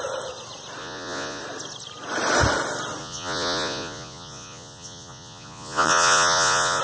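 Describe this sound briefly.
A person breathing close to the microphone.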